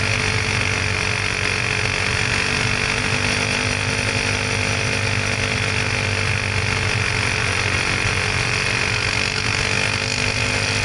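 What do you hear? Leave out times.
Go-kart's Honda-clone single-cylinder four-stroke engine running hard near 6,000 rpm, heard close up from on board. Its pitch dips slightly and recovers through the corners, with a steady rush of wind and track noise underneath.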